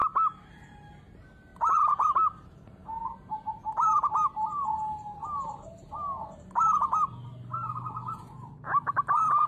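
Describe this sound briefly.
Zebra dove (perkutut) cooing.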